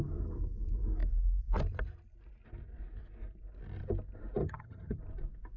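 Water splashing and sloshing with a series of sharp knocks, the loudest a little under two seconds in, over a constant low rumble.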